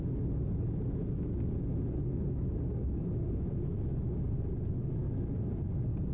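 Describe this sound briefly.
Jet airliner heard from inside the cabin during its takeoff run: a loud, steady rumble of the engines at takeoff power, continuing as the plane lifts off the runway.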